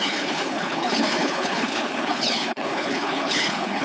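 Short, high-pitched animal calls that sweep downward, repeating about once a second, over steady outdoor background noise. A single sharp thump comes a little over a second in.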